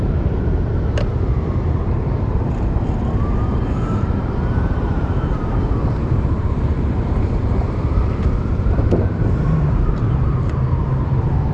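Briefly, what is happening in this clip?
An emergency vehicle's siren wailing.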